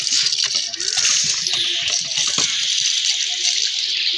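Water gushing from a hand pump's spout and splashing over a bundle of sugarcane stalks held under it, running off onto a wet concrete platform. It is a steady splashing hiss, with one sharp click about halfway through.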